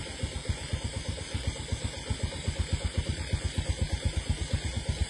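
An engine idling, with a rapid, even low thumping that holds steady throughout.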